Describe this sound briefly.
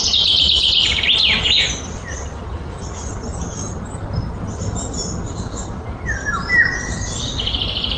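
Birds calling.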